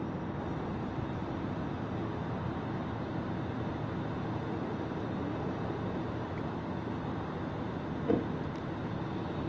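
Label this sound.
fire engine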